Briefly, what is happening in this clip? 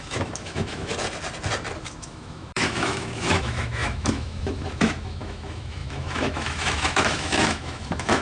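A knife blade scraping and cutting through the carpet and felt padding of a car's rear deck panel in many short, uneven strokes.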